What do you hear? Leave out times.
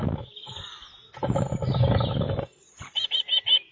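Eurasian blue tits in a wooden nest box with a chick of fledging age: two loud, rough bursts of sound.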